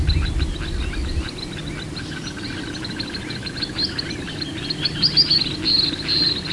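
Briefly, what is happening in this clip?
A continuous chorus of fast, high-pitched chirping from small wild animals.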